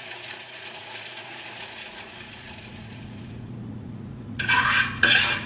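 A utensil scraping and knocking inside a plastic food-processor bowl to get the chopped bacon out: several quick scrapes with clinks, starting about four and a half seconds in. Before that, a soft hiss fades away.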